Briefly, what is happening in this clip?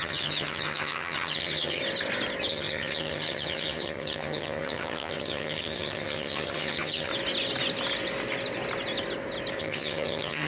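A brood of about fifty young chicken chicks peeping without pause, many short high falling chirps overlapping into a chorus.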